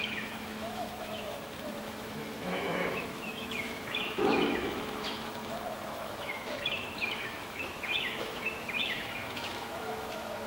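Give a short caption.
Room ambience: a steady low hum under repeated short high chirps.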